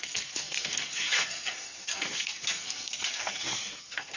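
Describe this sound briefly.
Wild boar piglets rooting and scrabbling in dry soil and leaf litter: an irregular run of crackling, scratching and clicking noises.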